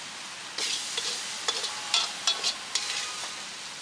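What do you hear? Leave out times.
Noodles sizzling as they are stir-fried in a steel wok, the sizzle slowly fading. A metal spatula scrapes and clanks against the wok in bursts.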